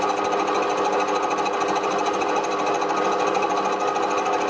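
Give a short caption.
Small benchtop metal lathe running steadily under slow power feed, taking a light finishing cut on a cylinder-cover casting; the motor and gear train give an even whir with several held whining tones.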